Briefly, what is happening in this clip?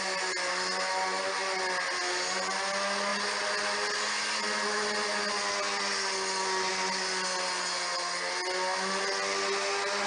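Electric orbital sander running steadily on a primed cabinet door, its motor hum wavering slightly in pitch as it is pressed and moved over the surface.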